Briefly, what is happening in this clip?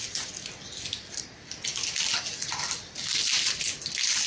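Dry, papery garlic skins crackling and rustling as a head of garlic is broken apart into cloves by hand.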